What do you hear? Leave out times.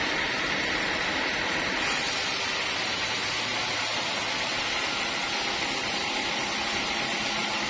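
Sawmill machinery running steadily: a dense mechanical noise with a faint, steady high whine.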